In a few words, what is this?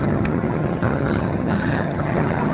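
water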